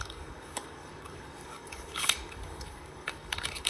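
Handling noises: scattered light clicks and taps as an earbud charging case, its box and paper inserts are picked up and moved about, with a sharper click about two seconds in.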